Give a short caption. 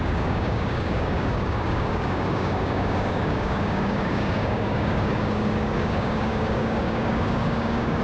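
Formula Vee racing car's 1200cc Volkswagen air-cooled flat-four engine at full throttle, heard onboard under heavy wind rush.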